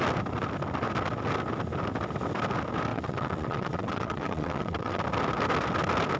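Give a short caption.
Speedboat engines running at speed across open water, with heavy wind buffeting the microphone and a steady high whine throughout.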